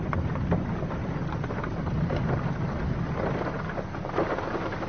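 Heavy rain in a thunderstorm: many close raindrop hits sound as sharp ticks over a steady low rumble of thunder.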